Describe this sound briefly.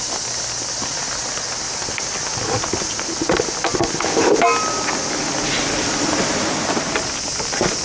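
Footsteps of a person walking, heard as two short runs of taps and scuffs over a steady high hiss.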